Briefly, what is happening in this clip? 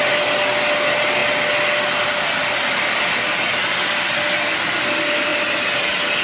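Dyson Ball Animal 2 upright vacuum cleaner running steadily, pulling air through its hose and wand with a narrow nozzle attachment over a wooden floor.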